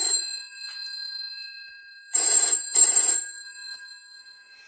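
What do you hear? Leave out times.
A restored GPO 741 rotary wall telephone's bell ringing in the British double-ring cadence.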